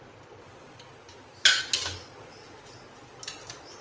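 A sharp metallic clink on a stainless steel plate about one and a half seconds in, ringing briefly, followed by a lighter knock and a few faint ticks later: a knife and bitter gourd pieces being handled on the plate.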